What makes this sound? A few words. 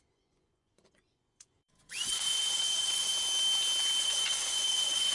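rotary tool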